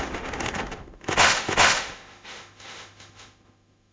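Brown paper bag crinkling and rustling as it is opened and handled, loudest about one and a half seconds in, then dying away in a few softer crinkles before it stops near the end.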